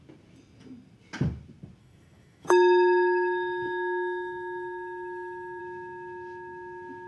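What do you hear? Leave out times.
A soft knock.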